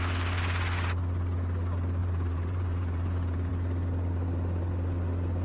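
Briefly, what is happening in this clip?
Helicopter running on the ground, heard from inside the cabin: a steady, loud low hum with no change in pitch.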